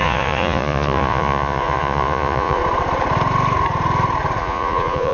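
Suzuki V-Strom SX 250's single-cylinder engine running steadily as the motorcycle rides along.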